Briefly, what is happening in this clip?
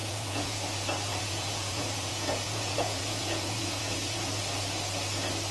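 Front-loading washing machine drum turning wet, sudsy laundry during the wash: a steady wet swishing over a low hum.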